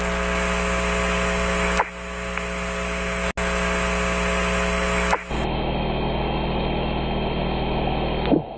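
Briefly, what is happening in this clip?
Apollo 15 lunar-surface radio audio.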